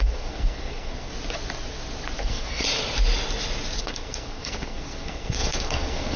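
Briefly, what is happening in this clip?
Trading cards being handled and sorted by hand: scattered light clicks and taps as cards are flicked through and set down.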